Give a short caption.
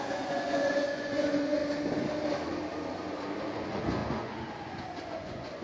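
Electric commuter train running past along the platform: a steady whine with wheels clicking over the rail joints.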